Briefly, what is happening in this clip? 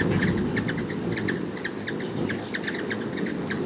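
Hummingbirds hovering close, their wings humming and whirring.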